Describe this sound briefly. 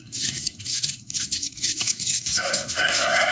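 Soft wet squelches and sticky clicks of mashed potato being pressed and rolled between oiled palms around a cube of cheese.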